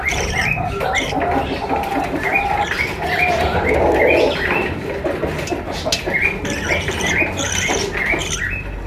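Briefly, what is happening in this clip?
A group of budgerigars chattering: many short, quick chirps and warbles in a continuous stream, with scattered sharp clicks and rustles.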